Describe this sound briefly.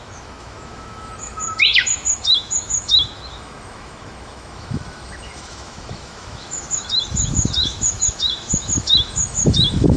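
Wild songbirds singing.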